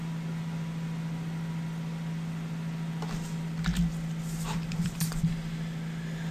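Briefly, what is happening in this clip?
A steady low hum with a few scattered soft clicks of computer use.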